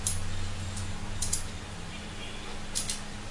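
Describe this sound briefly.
Small metal clicks and clinks at irregular intervals as a nut, ring terminal and spanner are handled on a starter solenoid terminal, with a steady low hum underneath.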